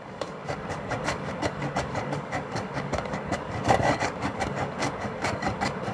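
An onion being rubbed back and forth over a stainless-steel grater, a rasping scrape with each stroke, about three strokes a second, as it is grated into fine pieces.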